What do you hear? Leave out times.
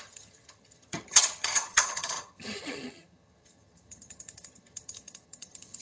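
Cats' claws ticking and skittering on a hard wood-look floor as they chase a laser dot, in quick runs of small clicks.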